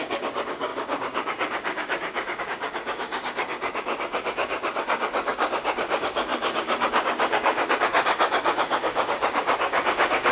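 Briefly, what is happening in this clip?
Steam locomotive 3526, a New South Wales 36 class 4-6-0, approaching under steam: a quick, even run of exhaust chuffs that grows steadily louder as it draws near.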